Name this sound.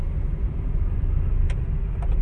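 car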